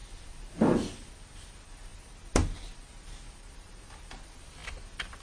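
A dull thump about half a second in, then a sharp click a couple of seconds later, and a few light clicks near the end: handling noise as someone deals with a computer that is about to shut off.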